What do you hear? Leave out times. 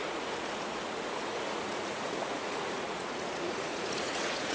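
River rapids rushing steadily, water running fast over and around boulders in a shallow riffle.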